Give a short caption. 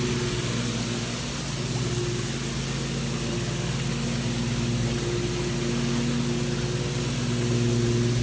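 A steady, low motor hum at a constant pitch, swelling and fading in loudness without changing pitch.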